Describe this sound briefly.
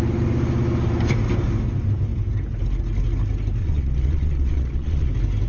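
1978 Chevrolet farm truck's engine running.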